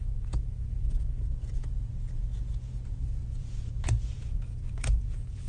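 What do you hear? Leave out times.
Trading cards being handled and sorted by hand.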